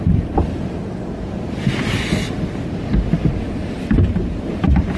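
Scattered soft thumps and knocks inside a parked car as a child climbs out of the back seat, with a brief rustle about two seconds in.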